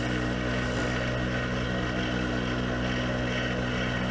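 Small homemade wood lathe running steadily: its electric motor hum, with a regular pulse in it, turning a small wooden workpiece.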